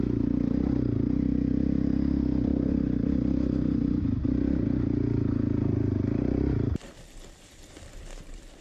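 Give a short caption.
Dirt bike engine revving up and down, its pitch rising and falling as the bike rides over rough ground.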